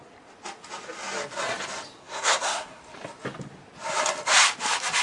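Hand rubbing flour over a metal pizza peel and the peel scraping across a marble tabletop: several scraping strokes, the longest and loudest about four seconds in.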